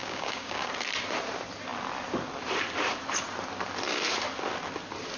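Crisp green stalks, celery by the look of them, crunching and squelching under the soles of Lowa leather hiking boots as they stamp and grind, with the paper underneath crinkling. A few separate crunches, the loudest about four seconds in.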